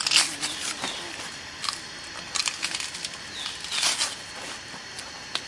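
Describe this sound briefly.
Dry plant material crackling and tearing as it is handled.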